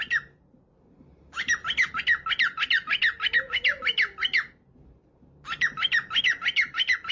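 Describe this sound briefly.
Female cockatiel calling.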